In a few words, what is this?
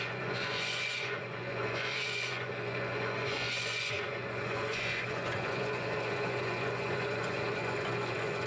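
horizontal boring machine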